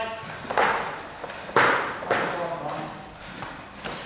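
A short shouted call at the start, then three or four sharp hits as two kickboxers exchange punches and kicks, the loudest about two seconds in, with another brief shout near the end.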